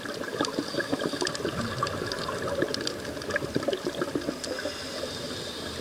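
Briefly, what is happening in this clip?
Scuba diver breathing through a regulator underwater. Each breath is a short hiss on the inhale.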